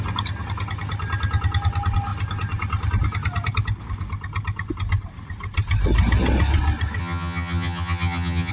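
Kubota M5000 tractor's diesel engine running steadily, a fast-pulsing low rumble, as it pulls a rotary puddler through flooded paddy mud; it grows louder about five and a half seconds in.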